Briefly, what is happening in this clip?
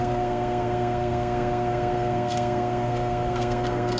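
A few faint clicks and taps of wooden boards and a metal corner clamp being handled and tightened on a metal workbench, over a steady electrical hum.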